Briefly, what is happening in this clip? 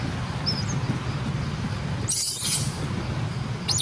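Baby monkey giving shrill, high-pitched squeals.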